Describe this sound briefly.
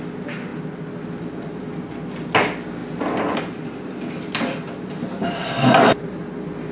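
Kitchen handling sounds: a cupboard door and ceramic bowls knocked and set down on a countertop, a handful of separate clatters spread through.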